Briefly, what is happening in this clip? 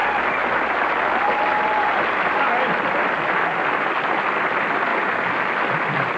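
Studio audience applauding and cheering steadily, a long ovation with no words over it.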